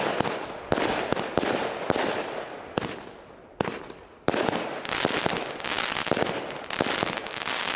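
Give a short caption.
A 'Professional F3' category-F3 firework battery firing its shots one after another, each launch and burst a sharp bang.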